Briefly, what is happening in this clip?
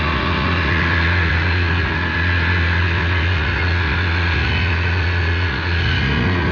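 Yamaha Grizzly EPS SE ATV's single-cylinder engine running steadily under throttle as the quad picks up speed.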